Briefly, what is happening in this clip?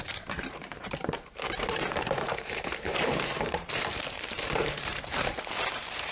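Cardboard packaging and a plastic bag rustling and crinkling as a boxed hair dryer brush is unpacked, with irregular crackles and taps throughout.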